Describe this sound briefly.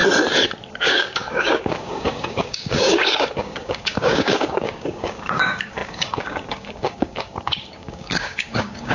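Close-up, wet slurping and sucking as marrow is drawn from sauce-braised beef bones, in repeated bursts, between bouts of chewing with lip smacks and small clicks.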